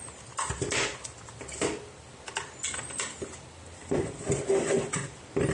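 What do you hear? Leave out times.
Handling sounds: a scattered series of small plastic clicks and knocks as a USB cable is plugged into a USB meter and a two-slot battery charger is picked up and set down on a wooden desk.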